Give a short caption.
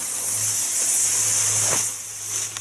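Nylon tent fabric rustling and crinkling as it is pulled out of its stuff sack and shaken out by hand, with a few sharper crackles, over a steady low hum.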